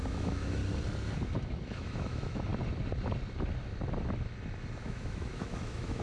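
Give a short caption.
Liquid-cooled single-cylinder engine of a Zontes X1 350 motorcycle running under way, with heavy wind noise buffeting the microphone.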